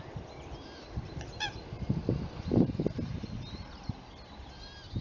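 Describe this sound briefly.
Eurasian coot adult and chicks calling: thin high peeps come throughout.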